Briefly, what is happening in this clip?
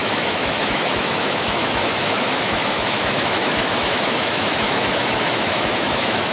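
Heavy rain pouring steadily onto vegetation and ground, a dense even hiss with no let-up, with close drops tapping irregularly underneath.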